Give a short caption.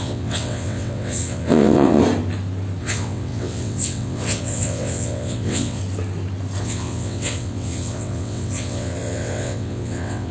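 Close-miked chewing and wet mouth sounds of someone eating rice and curry by hand, with scattered soft smacks and clicks of fingers on a steel plate.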